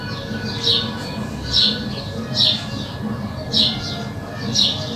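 A small bird chirping: short high chirps repeating about once a second.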